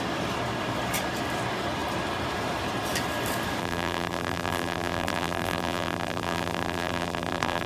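Steady mechanical hum with a thin high whine running through it, and a couple of faint light clicks, about half a second in and about two and a half seconds in.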